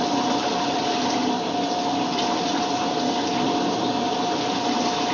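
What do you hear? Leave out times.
Tap water running steadily from a faucet or shower as hair dye is rinsed out, with a steady tone running through the rush of water.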